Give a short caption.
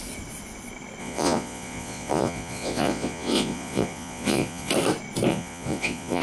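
Wooden toy train track pieces and plastic track supports knocking and clicking together as they are handled and fitted into place, in irregular taps.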